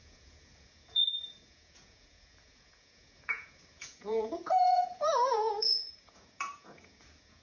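African grey parrot talking in a mimicked human voice, "Lulu... good boy", in the middle of the stretch. A short, sharp high whistle comes about half a second in, and another brief whistle follows right after the words.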